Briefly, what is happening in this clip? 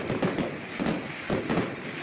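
Fireworks display: a dense, unbroken barrage of aerial shell bursts and crackling.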